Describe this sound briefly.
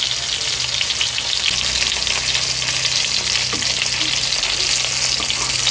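Coated chicken cutlets shallow-frying in oil in a skillet: a steady sizzle full of fine crackles.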